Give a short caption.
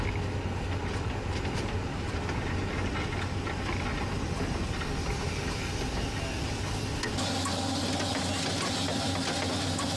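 15-inch gauge miniature steam locomotive, a 2-6-2 modelled on the Sandy River & Rangeley Lakes type, running with its train: a steady low rumble of the carriages on the rails.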